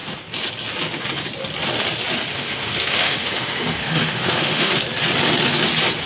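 A pan of broth or sauce cooking on the stove, giving a steady sizzling hiss.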